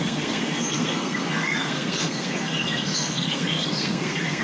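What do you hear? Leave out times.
Outdoor ambience.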